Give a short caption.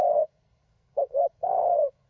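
Spotted dove cooing over and over.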